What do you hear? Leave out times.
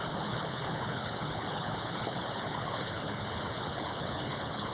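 Insect chorus.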